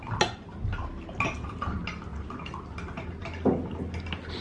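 Kitchen clatter: dishes and utensils clinking and knocking against each other, with a few sharper clinks about half a second, a second and a half, and nearly four seconds in.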